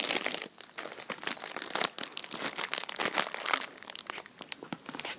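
Irregular crackling and rustling, a dense run of sharp crinkly ticks like something being crumpled or handled close to the microphone, loudest about half a second and one and a half seconds in.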